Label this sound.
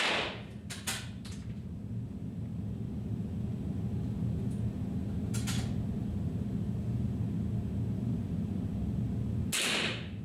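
rifle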